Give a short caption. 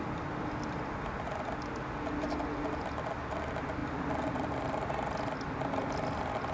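Steady outdoor background noise with faint humming tones that come and go.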